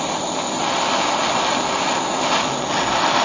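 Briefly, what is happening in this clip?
Butane torch flame hissing steadily as it heats a quartz banger.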